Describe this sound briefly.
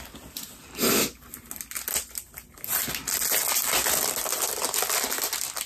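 Clear plastic packaging of a diamond painting kit crinkling as it is handled.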